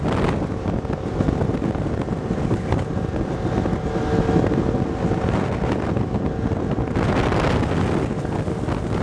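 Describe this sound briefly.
Small motorboat under way at speed: a steady engine drone beneath heavy wind buffeting on the microphone and the rush of water along the hull through chop.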